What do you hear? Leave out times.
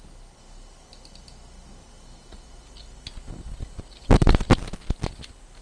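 Computer keyboard typing.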